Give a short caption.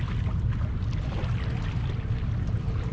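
Wind rumbling on the microphone over the sound of water splashing and trickling.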